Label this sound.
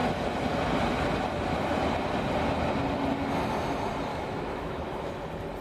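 electric train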